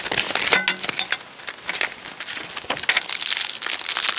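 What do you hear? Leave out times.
Clear plastic wrapping crinkling and rustling as it is pulled off a graphics card.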